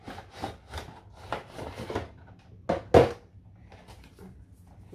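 Clear plastic blister tray and cardboard box being handled during an unboxing: a run of rustles and light clicks, then two sharp plastic clicks about two and a half seconds in, then quieter handling.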